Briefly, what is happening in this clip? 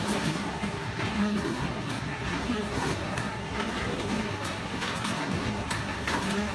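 Automatic folder gluer stitcher running: a steady mechanical drone and hum with frequent, irregular sharp clicks and clatter as corrugated cardboard blanks are fed through, folded and stacked.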